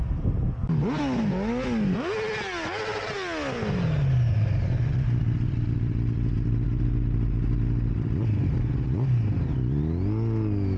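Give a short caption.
Motor vehicles pulling away one after another: a sport bike's engine revs up and drops back with each gear change as it leaves. Other engines follow.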